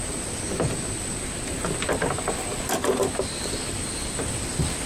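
Scattered light knocks and clicks of a small boat's hull and a fishing rod and reel being handled as a man shifts his weight, over a steady hiss with a thin high whine.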